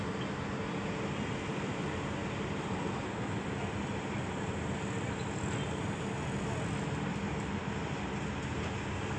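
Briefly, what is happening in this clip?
Steady drone of a heavy construction machine's engine running.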